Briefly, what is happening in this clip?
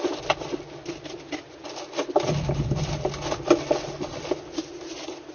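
Small metal carburettor parts clicking and clinking as they are picked up, handled and rummaged through on a workbench.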